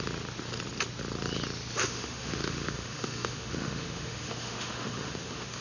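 Domestic cat purring steadily, a low continuous purr, with two small clicks about one and two seconds in.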